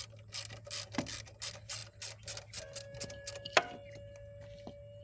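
Socket ratchet wrench clicking as it undoes the motorcycle horn's mounting bolt, a quick even run of about four or five clicks a second that slows and thins out about halfway through, with one sharper click a little after.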